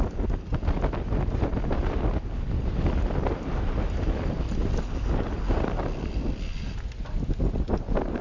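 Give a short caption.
Loud, constant wind rush on a helmet-mounted GoPro's microphone while mountain biking at speed down a dirt trail. It is mixed with tyre noise and frequent brief knocks and rattles from bumps in the trail.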